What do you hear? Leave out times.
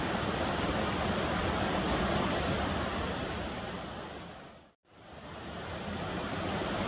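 Steady rush of a swollen, muddy river.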